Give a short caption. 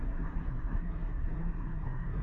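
Jaguar XF engine through a muffler-deleted exhaust, heard from inside the cabin while driving.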